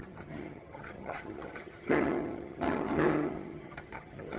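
Raw marinated chicken being pushed by hand into a pig's stomach over a metal basin: irregular bursts of rubbing and handling noise, the loudest about two seconds in and again near the end.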